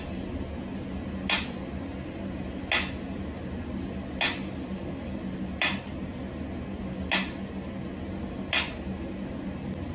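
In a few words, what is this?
metronome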